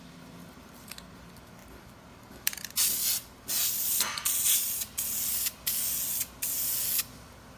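Aerosol spray can of black paint spraying in about six short bursts, starting about two and a half seconds in, laying on the third coat.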